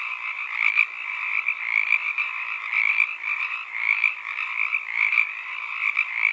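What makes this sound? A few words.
frogs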